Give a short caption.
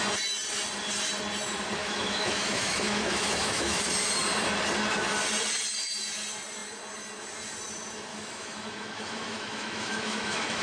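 Freight train of covered hopper cars rolling past.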